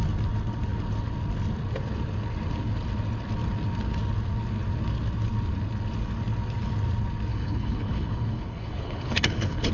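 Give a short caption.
Wind buffeting the microphone of a bicycle-mounted camera, together with tyre and road noise from the bike rolling on asphalt at about 20 km/h: a steady low rumble with a faint, steady high tone.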